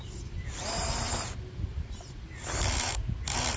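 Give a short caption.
Traxxas TRX-4M mini crawler's drivetrain running in spurts under load, with a ratcheting clicking from the front end. The owner takes this for a failed front differential gear.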